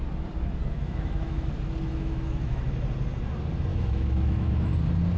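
Street traffic with a motor vehicle's engine running close by, its low engine note growing louder about three and a half seconds in.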